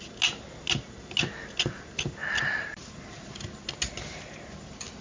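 A fingertip tapping on the frost-covered side of a plastic container: about five light clicks half a second apart, then a short faint high tone.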